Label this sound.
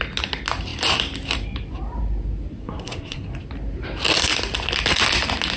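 candy wrapper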